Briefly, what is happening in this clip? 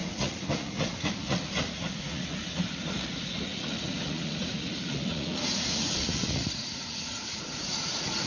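GWR Small Prairie 2-6-2 tank engine No. 5541 starting away with its train.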